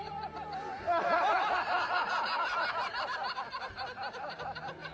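Laughter from several people, many overlapping 'ha-ha' pulses that grow louder and fuller about a second in.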